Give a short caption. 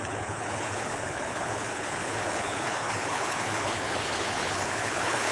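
Ferry under way, coming into harbour: a steady rush of water churned along the hull.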